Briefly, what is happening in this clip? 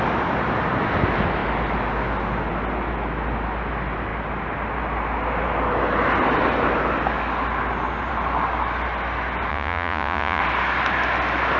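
Boeing 787-9's two Rolls-Royce Trent 1000 turbofans at takeoff thrust.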